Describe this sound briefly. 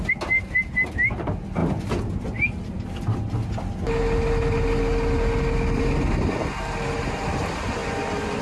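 Holstein cattle in a metal livestock trailer.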